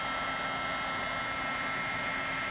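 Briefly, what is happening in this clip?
Craft heat gun running steadily, a rush of blown air with a couple of steady high whistling tones, as it heats embossing powder to melt it.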